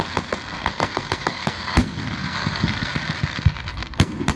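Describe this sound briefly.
Fireworks display.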